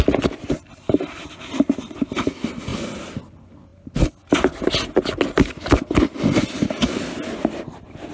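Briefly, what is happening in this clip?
A cat clawing and scrabbling at a cardboard box.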